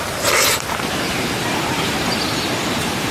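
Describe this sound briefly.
Outdoor ambience, a steady hiss.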